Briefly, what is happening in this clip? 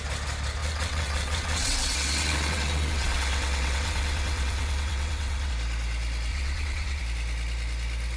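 Diesel engines of corn-harvest machinery running.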